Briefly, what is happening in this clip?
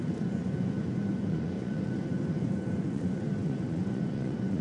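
Cabin noise of a Boeing 737 on its takeoff roll: the jet engines at takeoff power make a loud, steady rumble with a constant whine in it. A few faint clicks come in the later part.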